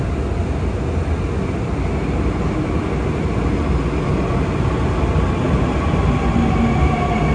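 Seoul Subway Line 2 electric train pulling into an underground station, a steady low rumble growing as it comes alongside the platform. In the last few seconds a whine falls in pitch as the train brakes, and higher steady tones grow louder.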